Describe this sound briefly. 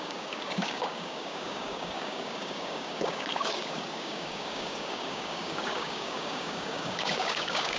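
River water rushing steadily, with a few faint scattered clicks and knocks.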